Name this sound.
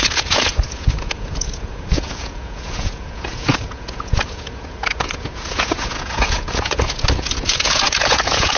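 plastic film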